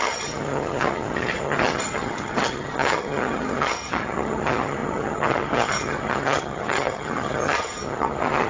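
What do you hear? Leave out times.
Škoda 15T tram's wheels clattering over a Californian surface switch, a portable crossover laid on top of the track: a long, irregular run of sharp knocks and clanks as the wheelsets roll across the joints.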